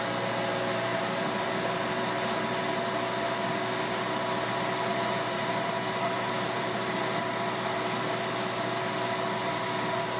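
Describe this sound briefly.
Blower fan's motor running steadily with a constant hum over a rush of air.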